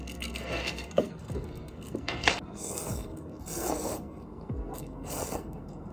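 Noodles being slurped from a bowl, in three short slurps, with metal chopsticks clicking against the bowl.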